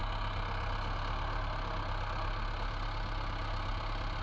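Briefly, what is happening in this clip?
Swaraj XM tractor's diesel engine labouring as it pulls a fully loaded sand trolley through soft sand.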